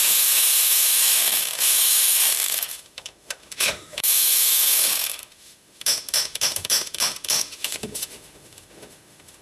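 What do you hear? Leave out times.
Engine repair work.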